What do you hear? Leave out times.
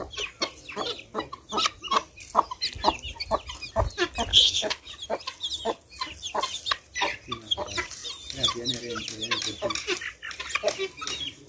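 Young guinea fowl keets, with a chicken chick among them, calling constantly in many short, quick peeps.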